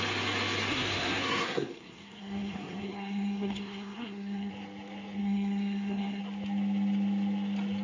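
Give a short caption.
Indesit IWUC 40851 front-loading washing machine taking in water.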